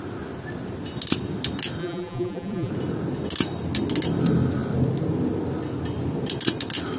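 Small sharp clicks in three short clusters, from hand work on a car door wiring loom and its plastic connector, over a faint steady background hum.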